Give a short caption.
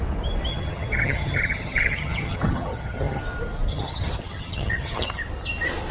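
Songbirds chirping and calling in woodland.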